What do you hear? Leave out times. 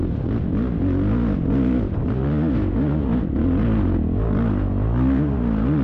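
Dirt bike engine revving up and down as the throttle is worked on a rough, rutted trail climb, with knocks and rattles from the bike over the ground.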